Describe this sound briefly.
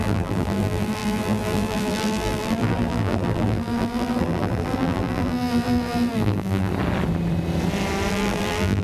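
DJI Phantom 2 quadcopter's four electric motors and propellers running with a steady whining hum, picked up by the GoPro mounted on the drone, with wind rushing on the microphone.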